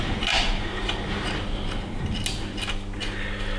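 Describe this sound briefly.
Metal clinks and clicks as an alternator is offered up against its mounting bracket on a Mercedes OM648 engine.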